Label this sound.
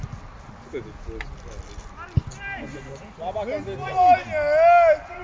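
football match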